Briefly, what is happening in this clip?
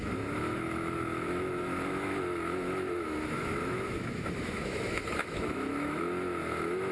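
Trophy truck's engine running hard at racing speed, its pitch rising and falling over and over with the throttle and gear changes. It is mixed with a steady rush of wind and road noise.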